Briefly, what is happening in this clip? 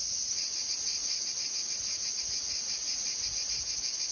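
Steady high-pitched insect chorus.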